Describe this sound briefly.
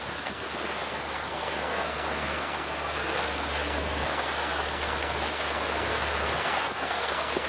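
Water rushing and splashing along a moving boat's hull, with wind.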